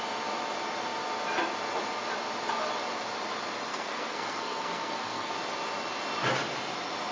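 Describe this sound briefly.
Cold chamber die casting machine running: a steady hiss with a faint steady whine, broken by scattered sharp metallic clunks as the safety door and die move.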